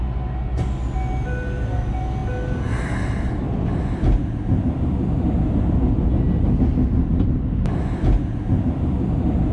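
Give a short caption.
Electric commuter train running on rails, heard from the driver's cab: a steady rumble of wheels and running gear.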